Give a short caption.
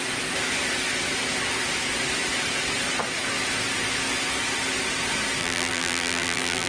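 Sawmill band saw running with a steady whine and hiss as red meranti timber is fed through it and cut.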